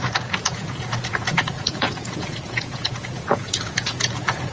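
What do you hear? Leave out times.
Close-up mukbang eating sounds: chewing and smacking on shrimp, with short clicks of chopsticks and a wooden spoon against a small bowl, coming in bursts throughout.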